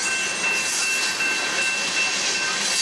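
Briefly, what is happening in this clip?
Covered hopper cars of a freight train rolling past on steel wheels and rail, a steady loud clatter and rumble with a thin, steady high-pitched tone over it.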